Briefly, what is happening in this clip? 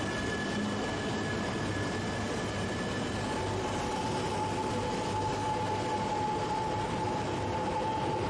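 Shinkansen train, an E2 series coupled with an E3 series, moving along the platform with a steady wheel-and-running rumble and a high motor whine.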